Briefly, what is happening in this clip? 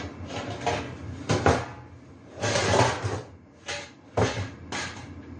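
Stainless steel pans clanking and scraping against each other and the shelf as they are pulled down from a high kitchen cupboard: a series of metallic knocks and clatters.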